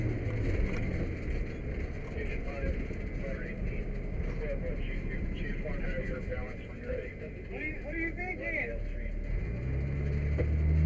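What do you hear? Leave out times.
Fire engine's diesel engine running, heard from the cab, its low rumble rising and falling in pitch as the revs change, with faint, muffled radio voices over it.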